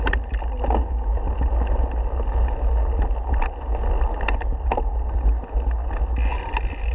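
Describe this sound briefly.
Mountain bike ridden fast over a grassy and dirt trail: a steady low rumble of wind and ride vibration on the handlebar-mounted camera, with frequent clicks and rattles as the bike jolts over bumps.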